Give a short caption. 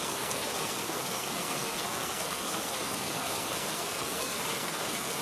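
Steady rain falling on tree leaves, an even, continuous hiss of drops that does not change.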